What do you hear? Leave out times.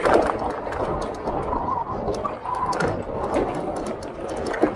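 100cc Yamaha motorbike coasting downhill on a dirt forest track with its engine stalled and off: tyres on loose dirt and frequent clicks and knocks from the bike rattling over the bumps.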